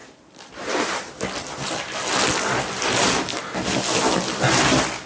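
Plastic wrapping on a rolled memory foam mattress topper rustling and crinkling in several surges as the topper is spread out on the bed.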